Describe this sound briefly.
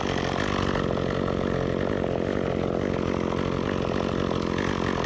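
Chainsaw idling steadily.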